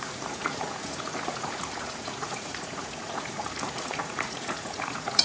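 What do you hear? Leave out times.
Thick goat caldereta in coconut milk bubbling at a simmer in a frying pan: a steady run of small pops and crackles, with a sharper pop now and then.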